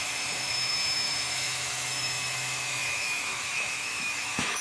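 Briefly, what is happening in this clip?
Dremel 4000 rotary tool with a porting bit running at high speed, grinding out the port of a Chinese 80cc two-stroke bicycle engine cylinder for port matching. A steady high whine over grinding noise.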